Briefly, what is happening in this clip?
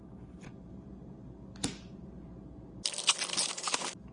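Trading cards being flipped through by hand: two soft clicks of card edges.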